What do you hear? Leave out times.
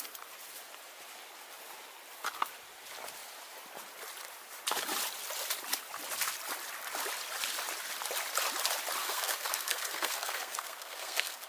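Water sloshing and splashing in a black plastic gold pan as it is swirled and dipped in a shallow creek, surging and easing unevenly, over the trickle of the creek.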